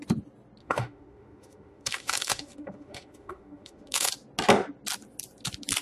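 Foil trading-card pack crinkling as it is cut open with scissors and pulled apart. Two sharp clicks of cards being handled come first, then short rustling bursts, with quick crackling near the end.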